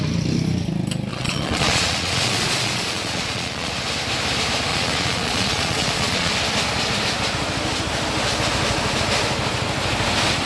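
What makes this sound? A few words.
rice thresher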